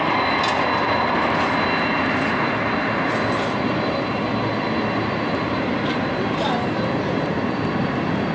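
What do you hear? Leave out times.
Airbus A330-300 airliner with Rolls-Royce Trent 700 jet engines climbing away after takeoff.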